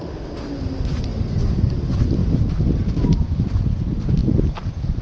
Soundscapes > Urban
Tampere tram recording
recording, Tampere, tram